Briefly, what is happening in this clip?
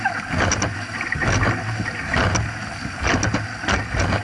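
Dragon boat crew paddling hard.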